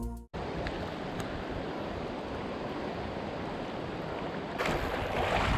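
Shallow river water rushing over a gravel riffle: a steady rushing hiss that grows louder about five seconds in.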